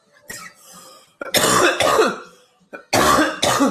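A man coughing hard after a hit of cannabis concentrate from a glass dab rig: two pairs of loud, harsh coughs, the first about one and a half seconds in and the second near the end.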